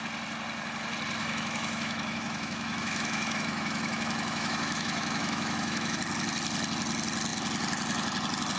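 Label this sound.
aircraft engine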